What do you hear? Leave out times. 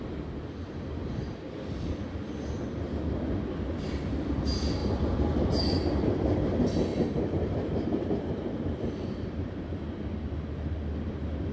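Freight train passing.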